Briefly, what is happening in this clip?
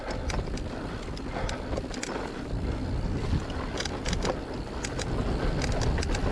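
Mountain bike running over a rough woodland trail: wind rushing on the microphone, tyre noise and the bike rattling and knocking over bumps.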